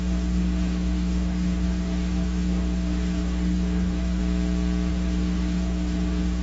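Steady electrical mains hum with a faint hiss. It is the only sound on the track of a silent film, which has no recorded sound of its own.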